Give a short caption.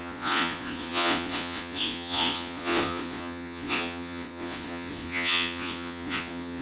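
Close-up eating sounds of fufu and meat eaten by hand: irregular wet mouth smacks and sharp clicks from chewing and fingers on plates, over a steady low hum.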